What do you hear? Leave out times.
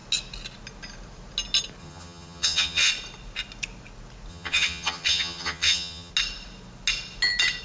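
Cutlery and dishes clinking at a dinner table.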